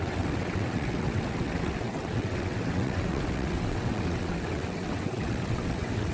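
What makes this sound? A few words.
street traffic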